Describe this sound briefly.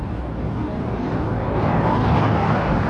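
A pickup truck driving past close by.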